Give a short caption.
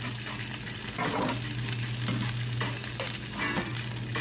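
Crab cakes sizzling in oil in a ceramic frying pan while a spatula scrapes and taps against the pan as they are turned over. A steady low hum runs underneath.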